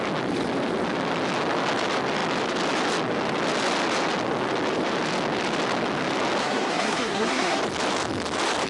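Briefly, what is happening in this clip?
Wind rushing over the microphone of a moving 70cc motorcycle, a steady loud noise, with the small single-cylinder engine, fitted with a double carburettor, running under it.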